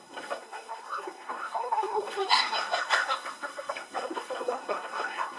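A flock of chickens clucking and calling over one another, with a louder run of calls about two and a half seconds in.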